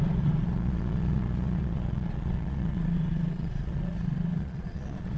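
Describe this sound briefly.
Wind buffeting the microphone.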